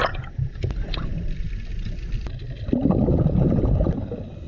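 The end of a splash as a person plunges into seawater, then the muffled, bubbling rumble of water heard through a submerged action-camera microphone, with a stretch of churning about three seconds in.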